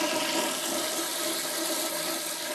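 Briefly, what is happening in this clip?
Flush toilet flushing a bowl packed with wads of toilet paper: a loud rush of water that dies away.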